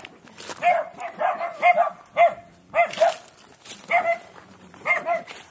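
Dog barking repeatedly, short barks coming about once or twice a second with a couple of brief pauses.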